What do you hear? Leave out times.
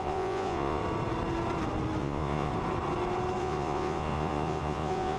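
2014 Honda CBR1000RR SP's inline-four engine at racing revs, its pitch climbing through the gears and dropping on downshifts as the bike is ridden hard around a race track.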